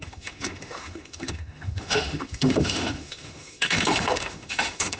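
Water splashing and dripping at the side of a small boat as a fishing handline is hauled in by hand, with irregular knocks and scrapes and a louder splash about four seconds in.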